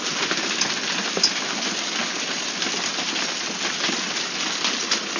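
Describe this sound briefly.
Steady rain with small hail falling, a dense hiss dotted with many small ticks as the stones strike a wooden deck.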